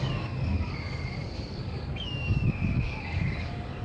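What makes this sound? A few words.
kite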